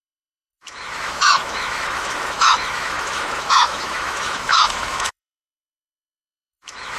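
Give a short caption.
Egyptian goose calling.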